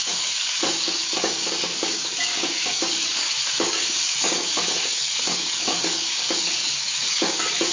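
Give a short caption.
Sliced onion and green capsicum sizzling in hot oil in a metal kadai over a raised gas flame, with a steady hiss. A flat spatula scrapes and knocks irregularly against the pan as the vegetables are stir-fried.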